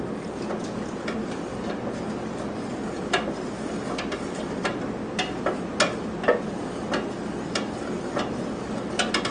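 Scattered light clinks and taps of kitchenware, a metal bowl and pot being handled, over a steady low hum. The clinks come at uneven intervals from about two and a half seconds in, with the sharpest ones around the middle.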